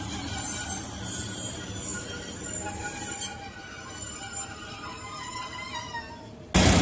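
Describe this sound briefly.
A Northern Class 156 diesel multiple unit running along the platform, engine and wheels on the rails with shifting whining tones.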